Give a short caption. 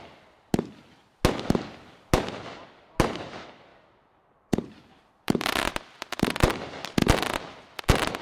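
Deadwood consumer firework cake firing its shots one after another: sharp bangs, each trailing off in a fading echo.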